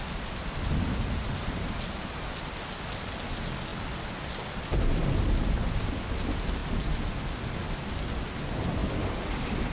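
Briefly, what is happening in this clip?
Steady rain with rolling thunder.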